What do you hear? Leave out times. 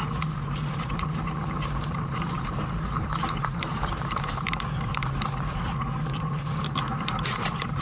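Mountain bike rolling fast along a dirt singletrack trail: steady tyre and wind rumble with frequent small rattles and clicks from the bike.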